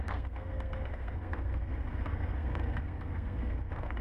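Cessna 150's Continental O-200 four-cylinder engine and propeller droning steadily, heard inside the small cabin as the airplane rolls along the runway.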